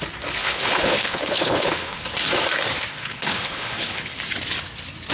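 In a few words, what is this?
machete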